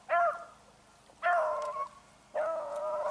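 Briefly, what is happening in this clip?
Beagle baying on a rabbit's scent trail.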